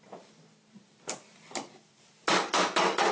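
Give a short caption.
Hard plastic coffee-grinder parts knocking against a wooden countertop: a few scattered clunks as the blade grinder is set down.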